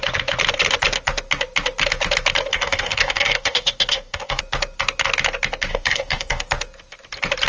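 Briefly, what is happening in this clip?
Fast typing on a computer keyboard.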